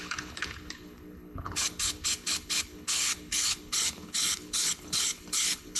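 Aerosol can of Raptor bed liner spraying in a rapid series of short hissing bursts, about two or three a second, beginning a couple of seconds in after a few clicks.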